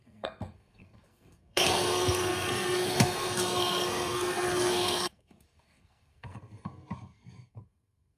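Cordless handheld vacuum cleaner running for about three and a half seconds, switching on and off abruptly. Near the end, a few light wooden knocks as a small wooden folding stool is set down.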